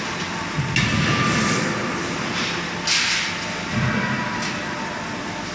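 CNC hydraulic die forging hammer striking hot wrench blanks, a few sharp metal-on-metal blows at uneven intervals over steady forge-shop machinery noise.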